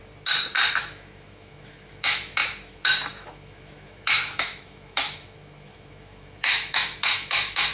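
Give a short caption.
A metal spoon clinking against bowls as it is dipped in butter and used to smooth a mound of barley porridge.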